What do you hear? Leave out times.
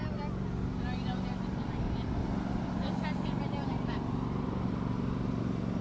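A steady low motor hum.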